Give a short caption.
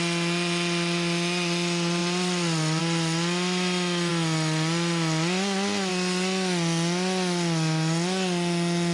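Dolmar 7900 big-bore two-stroke chainsaw revving, its pitch sweeping down between blips.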